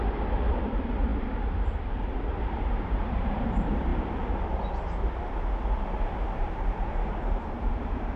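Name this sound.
aircraft engine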